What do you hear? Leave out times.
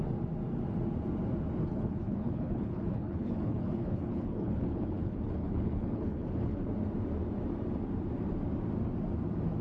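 Steady roar of cabin noise inside an Airbus A350-900 airliner in flight, the low rush of airflow and engines holding at one level.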